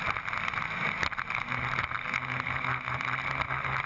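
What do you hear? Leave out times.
Twin Yanmar BY 260 hp diesel engines of a Stirling 34 offshore race boat running flat out, heard from on board, over a steady rush of water and wind. The engine note holds steady, with small shifts in pitch now and then.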